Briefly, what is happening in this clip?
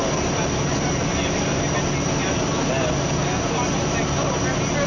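Steady drone inside the cabin of a 2003 New Flyer DE40LF diesel-electric hybrid bus, its Cummins ISB diesel engine and Allison EP40 hybrid drive running at a constant low pitch with a thin, steady high tone above it.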